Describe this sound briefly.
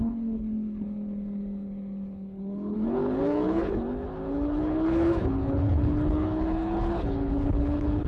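Lamborghini Huracán's naturally aspirated V10 engine heard from the open cockpit.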